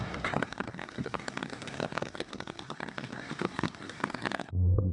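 Dense crackling and pattering in the wake of an explosive blast: a fast, irregular run of small sharp ticks. Near the end it cuts off abruptly to a quieter low steady hum.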